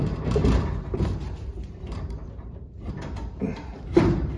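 Metal scraping and clunking from a 1928 Ford Model A's wheel hub as the wire-spoked wheel and its bearing parts are worked on by hand. There is one sharp knock about three and a half seconds in.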